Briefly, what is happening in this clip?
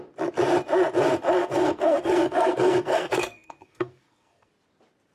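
A piece of wood being sawn by hand.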